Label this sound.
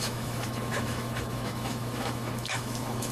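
noodle slurping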